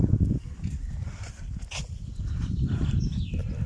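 Wind buffeting a phone microphone, a gusting low rumble, with a few light clicks of handling.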